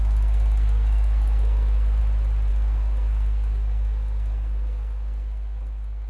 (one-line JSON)
{"title": "Berlin, C/O Photogallery - floor fan", "date": "2011-08-13 07:13:00", "description": "recorded with mics close to the blades of a floor fan in one of the exhibitions rooms", "latitude": "52.53", "longitude": "13.39", "altitude": "41", "timezone": "Europe/Berlin"}